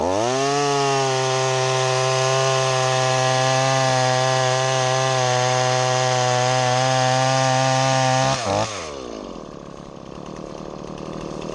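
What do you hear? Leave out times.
Dolmar gas chainsaw bucking a log into firewood rounds.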